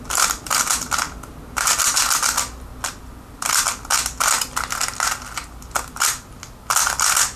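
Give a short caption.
A stickerless 3x3 speedcube being turned fast by hand: rapid bursts of plastic clicking and clacking from the layer turns, broken by short pauses.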